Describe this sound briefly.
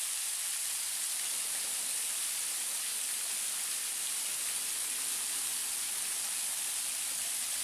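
Small waterfall, thin streams of water falling off a rock ledge and splashing onto rocks below: a steady, even hiss of falling water.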